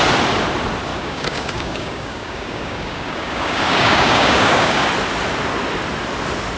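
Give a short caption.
Sea waves breaking and washing up on the beach.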